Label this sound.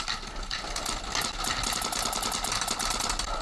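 paintball marker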